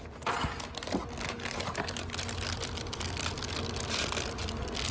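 Plastic bag crinkling and rustling as hands lift a bagged CNG injector rail out of a cardboard box, with a sharp knock about half a second in.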